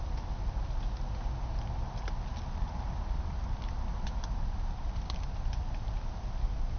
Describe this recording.
Part 1 of a 12h sonic observation at Königsheideteich, a small pond and sanctuary for amphibia. Recordings made with a remote controlled recording unit. Distant city drone (cars, S-Bahn trains etc.) is present more or less all the time in this inner city Berlin forest. Drops of rain, (IQAudio Zero/Raspberry Pi Zero, Primo EM172)